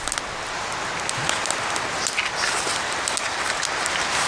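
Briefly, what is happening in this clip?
Campfire kindling of feather-stick shavings, split wood and dry lichen-covered spruce twigs catching and crackling with many sharp pops.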